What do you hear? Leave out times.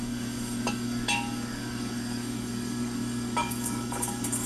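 Scattered light metallic clinks and taps as a steel tilting angle table is adjusted and handled, over a steady low shop hum.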